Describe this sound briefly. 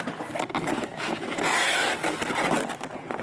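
A cardboard shipping case being opened by hand, with its shrink-wrapped trading-card hobby boxes lifted out: cardboard scraping, plastic crinkling and small knocks.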